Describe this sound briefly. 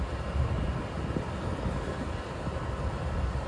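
GE Dash 9-44CW diesel locomotive idling at a standstill.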